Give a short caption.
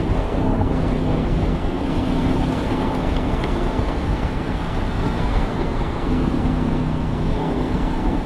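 Motorcycle cruising at about 70 km/h in fourth gear: a steady engine drone under heavy wind rush on the camera's microphone, with the engines of nearby motorcycles rising and falling as they ride alongside.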